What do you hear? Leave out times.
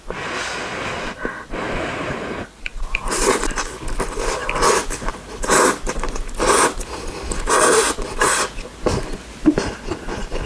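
Close-miked eating of noodles and fishballs.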